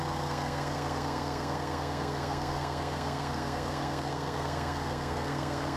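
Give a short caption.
Powered parachute's engine and propeller running steadily in flight.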